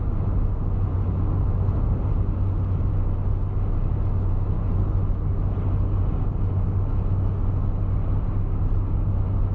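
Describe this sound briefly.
Steady engine and tyre noise inside a car's cabin cruising at highway speed: a constant low drone with road rumble.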